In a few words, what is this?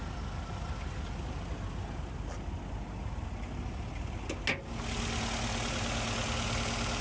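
car engine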